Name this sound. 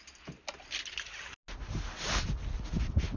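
car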